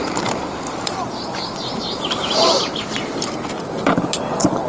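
Scattered light clicks over a quiet outdoor background, with two sharp knocks close together about four seconds in.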